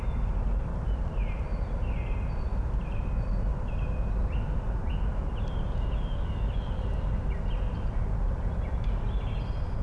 04:30 Berlin, Königsheide, Teich - pond ambience